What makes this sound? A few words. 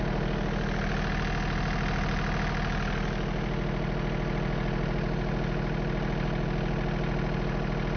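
generator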